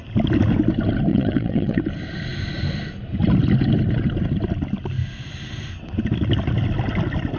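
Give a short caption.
Scuba diver breathing through a regulator underwater.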